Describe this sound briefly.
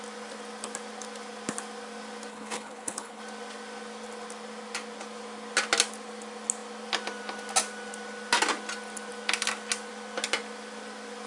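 Scattered light clicks and taps of hand tools working on metal parts, coming in clusters, over a steady hum.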